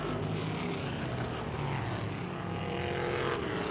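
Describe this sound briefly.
A field of classic-bodied dirt-track race cars running laps, their engines rising and falling in pitch as they pass.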